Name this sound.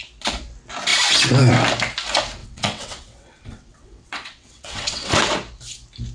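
styrofoam container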